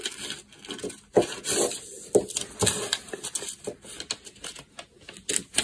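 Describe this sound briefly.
Scissors cutting through paper pattern: a run of irregular snips, with the paper rustling and crinkling as it is held and fed to the blades.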